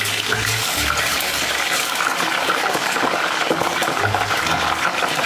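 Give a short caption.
Frozen French fries poured into a pot of hot oil on the stove, the oil sizzling steadily with dense, fine crackling as they fry.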